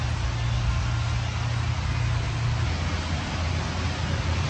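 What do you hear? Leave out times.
Steady low rumble and hiss of a large store's background noise, with no distinct events.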